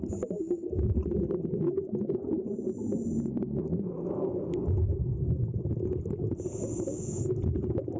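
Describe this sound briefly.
Underwater sound of a scuba diver breathing through a regulator: a steady low rumble and crackle of bubbles and water against the camera housing.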